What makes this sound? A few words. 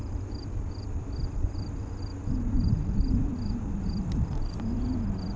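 outdoor ambience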